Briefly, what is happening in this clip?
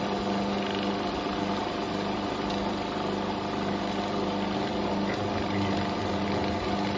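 Food processor motor running continuously, its blade grinding a roasted sesame seed and palm jaggery mixture into a sticky paste.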